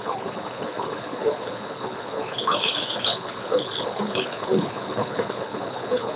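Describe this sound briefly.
Samosas deep-frying in hot oil in a pan: faint sizzling with scattered small crackles.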